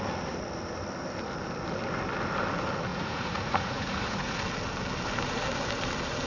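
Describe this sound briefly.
A car driving slowly along a gravel road and coming up close.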